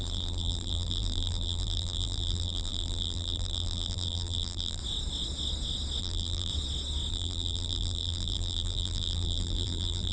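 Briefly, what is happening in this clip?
Insects chirping steadily in a fast, pulsing trill over a low rumble.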